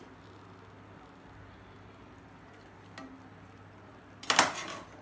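A utensil knocking and scraping against a cooking pot while cooked rice is spread over biryani masala: a light tap about three seconds in, then a short, loud clatter near the end.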